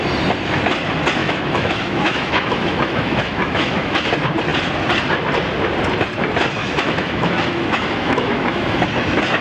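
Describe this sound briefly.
Railway flatcars loaded with track panels rolling past close by: a steady, loud rumble with the clatter of wheels over the rail joints.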